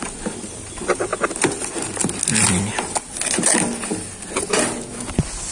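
Cardboard box and plastic tape wrapping being handled and pulled open by hand: scattered light clicks, taps and rustles, with one louder crackle about three and a half seconds in.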